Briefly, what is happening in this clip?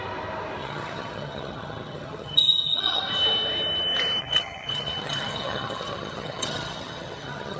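Spectators' voices and shouts in a school gym.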